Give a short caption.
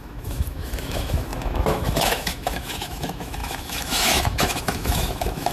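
A cardboard trading-card box being torn open and handled: rustling and crinkling packaging, with a few sharp snaps and taps.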